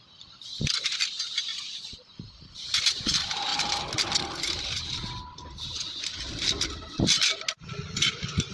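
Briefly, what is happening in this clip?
Hand-forged steel knife blades clinking and rattling against one another as they are handled and laid out, in many irregular sharp metallic clicks.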